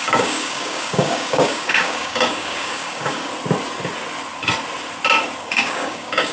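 Tomato and scrambled egg sizzling in a wok while a spatula stirs them, knocking and scraping against the pan a dozen or so times at an uneven pace. The steady sizzle slowly dies down.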